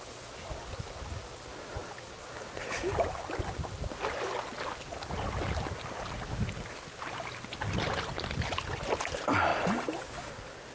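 Creek water splashing and sloshing in irregular bursts around a wading angler playing a hooked brown trout, with the loudest splash near the end.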